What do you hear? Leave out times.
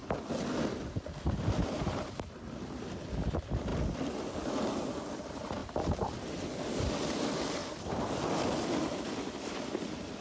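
Wind buffeting a phone's microphone at speed, mixed with the hiss and scrape of snowboard edges on packed snow, surging with each turn.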